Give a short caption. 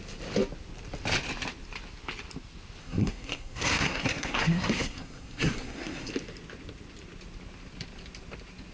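Footsteps and handling among heaps of paper and household junk: irregular rustling and crinkling with scattered sharp knocks, coming in clusters with quieter stretches between.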